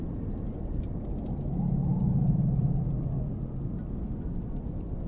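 A steady low rumble, with a low humming tone that swells in about one and a half seconds in and fades a couple of seconds later. Faint scattered ticks sound above it.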